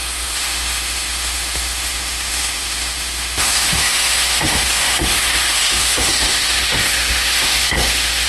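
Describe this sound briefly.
Sliced shiitake mushrooms sizzling in a hot wok while a spatula stirs and scrapes them.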